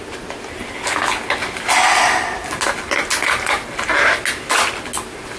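A small plastic L.O.L. Surprise toy capsule being handled and pried at to get it open: a short scrape about two seconds in, then a quick string of sharp plastic clicks.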